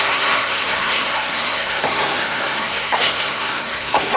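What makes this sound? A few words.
frying food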